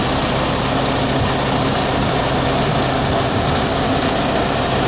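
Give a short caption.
The diesel engine of a MAN TGS 32.400 concrete mixer truck idling steadily.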